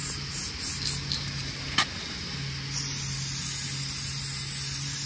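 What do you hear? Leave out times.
Aerosol spray paint can spraying onto a wall in several long bursts of hiss.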